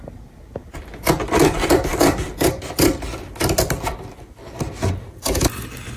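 Scissors snipping through the woven backing cloth of a tufted rug: a run of sharp cuts beginning a little under one and a half seconds in, coming in short groups with brief pauses between.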